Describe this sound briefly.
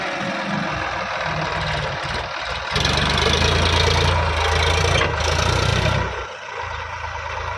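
Sonalika tractor's diesel engine running while pulling a trailer loaded with soil.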